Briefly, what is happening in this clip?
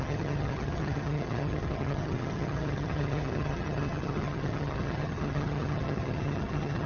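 Steady drone of a Quest Kodiak's turboprop engine and propeller in cruise flight, with a constant low hum under it.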